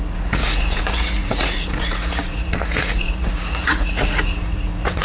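Sheets of rub-on transfer paper rustling as they are leafed through and handled on a table, with irregular light clicks and taps, the sharpest about three seconds in and near the end.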